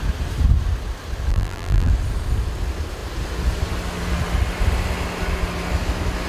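Motorway vehicle noise with wind gusting on the microphone as a low rumble; a steady low hum comes in about halfway through.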